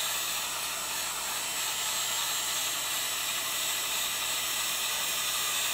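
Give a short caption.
Heat gun blowing a steady hiss of hot air, softening 3D-printed plastic supports so they can be peeled off.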